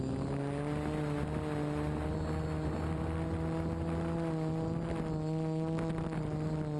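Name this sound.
quadcopter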